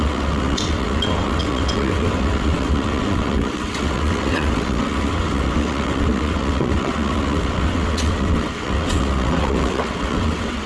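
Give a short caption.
Steady low background rumble and hum, with a few short faint clicks scattered through it.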